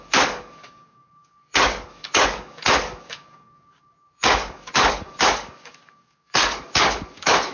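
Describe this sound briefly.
Rapid gunfire in quick pairs and triples.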